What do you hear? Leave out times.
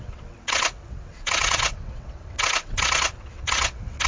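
African desert elephant rubbing its head and trunk against a tree trunk.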